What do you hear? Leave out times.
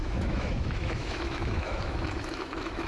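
Wind buffeting the microphone over a steady rolling rumble of tyres on gravel, with scattered small clicks and pops of loose stones.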